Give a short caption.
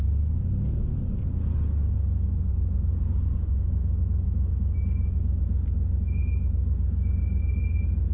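Boosted 408 cubic-inch LS V8 in a 1980 Ford Thunderbird running as the car drives slowly, a deep exhaust rumble whose pitch steps up and down several times.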